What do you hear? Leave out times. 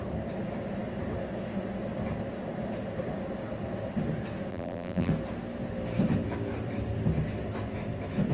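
Tram running, heard from inside the passenger saloon: a steady rumble of wheels on rail.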